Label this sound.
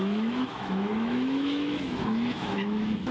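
drift car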